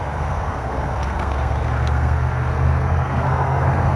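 Low, steady engine hum of a motor vehicle, growing a little louder over the first couple of seconds and then holding.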